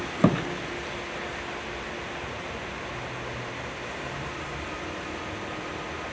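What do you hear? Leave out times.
Steady mechanical hum with a faint steady tone underneath.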